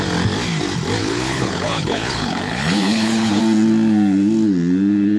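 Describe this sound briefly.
Off-road dirt-bike engines revving and easing off as riders work their way round an enduro-cross course.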